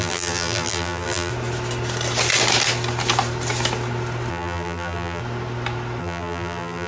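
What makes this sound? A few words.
paper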